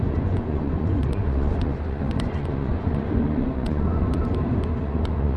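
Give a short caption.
Road and engine noise heard from inside a moving car: a steady low rumble with scattered light clicks.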